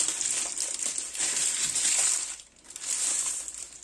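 Shipping packaging being torn open by hand with a fingernail: rasping, tearing and crinkling in bursts, with a short pause a little past halfway.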